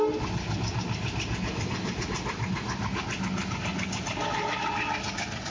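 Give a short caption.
Two coupled ALCO diesel locomotives hauling an express train at speed, their engine and wheel noise growing steadily louder as they approach.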